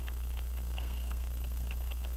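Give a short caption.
Steady low electrical hum.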